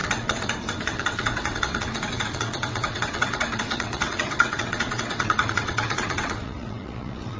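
A metal spoon stirring sugar into hot black tea in a stainless steel jug, clinking rapidly against the sides. The clinking stops about six and a half seconds in, and a steady low hum runs underneath.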